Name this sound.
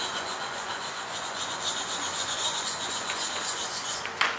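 sharpening stone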